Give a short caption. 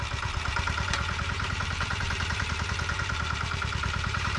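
Engine of a walk-behind-style fodder reaper with a front cutter bar, running just after starting, with a rapid, even firing beat.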